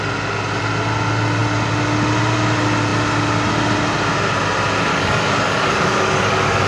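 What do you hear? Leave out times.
Loaded Tata tipper truck's diesel engine running as it drives by on a dirt track, with tyre and body noise.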